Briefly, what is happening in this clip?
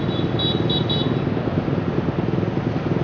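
Motorbike engines idling in stopped city traffic, a steady running.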